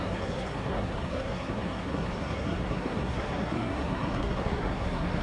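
Steady, loud rumble of fire engines' engines running in the street, with a faint high ticking that repeats about once a second.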